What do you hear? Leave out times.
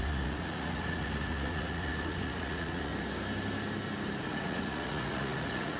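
Class 180 diesel multiple unit standing at a platform with its Cummins diesel engines idling.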